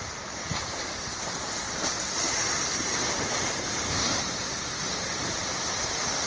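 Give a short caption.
Sea waves washing with a steady hiss, with wind gusting on the microphone.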